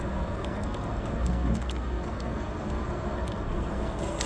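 Steady low rumble of wind and sea noise on the microphone, with scattered faint clicks.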